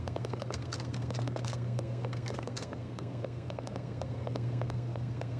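Typing on a compact low-profile computer keyboard: quick runs of light key clicks, several a second, over a steady low hum.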